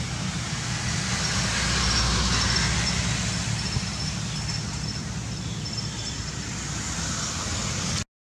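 Steady road-traffic or vehicle rumble and hiss, with a faint, broken high-pitched tone above it. The sound cuts out abruptly for about half a second near the end.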